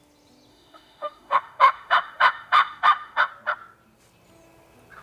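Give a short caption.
Wild turkey calling.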